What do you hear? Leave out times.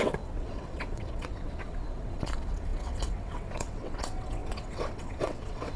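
A person eating: chewing and biting with many small wet mouth clicks and occasional crunches.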